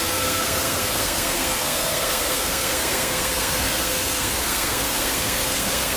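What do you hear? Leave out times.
Harsh, steady static-like noise at full loudness, with faint held tones underneath: a logo soundtrack boosted and distorted until it is mostly noise.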